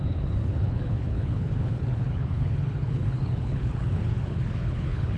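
Steady low rumble from riding a motor scooter through city traffic: wind on the microphone mixed with engine and road noise.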